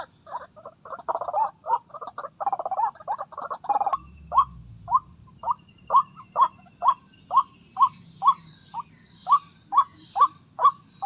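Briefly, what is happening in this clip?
White-breasted waterhens calling.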